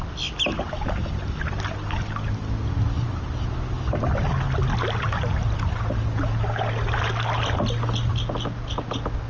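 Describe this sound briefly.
Native Watercraft Slayer Propel 10 kayak moving through calm water: water trickling and lapping along the hull, with scattered light knocks and clicks from the boat.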